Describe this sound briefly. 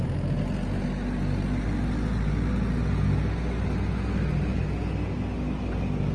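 Boat engine running steadily under way, its drone wavering a little, with a continuous rushing noise over it.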